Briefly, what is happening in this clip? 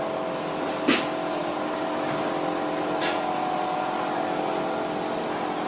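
Steady mechanical hum holding several steady tones.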